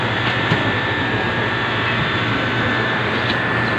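Steady mechanical hum with a thin high whine over an even rush of noise, like a running fan or motor, and a couple of faint light knocks.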